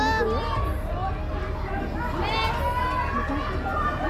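Schoolchildren shouting and screaming over a steady din of children's voices, with shrill yells about a quarter second in and again at about two and a half seconds.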